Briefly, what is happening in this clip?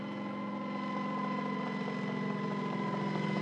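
Crop-spraying helicopter flying low overhead.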